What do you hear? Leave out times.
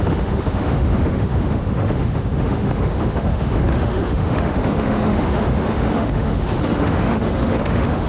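Wind rushing hard over the microphone of a motorcycle at highway speed, with the bike's engine and road noise running steadily underneath as a low hum.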